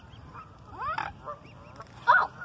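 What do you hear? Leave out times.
Waterfowl calling.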